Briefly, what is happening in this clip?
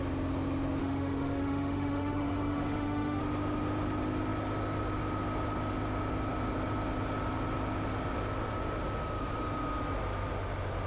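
BMW R1150GS flat-twin motorcycle engine running under way at a steady pitch.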